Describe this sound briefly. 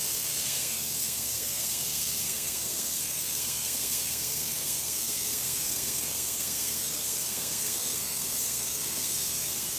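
Air-powered gravity-feed paint spray gun spraying automotive paint onto a plastic bumper.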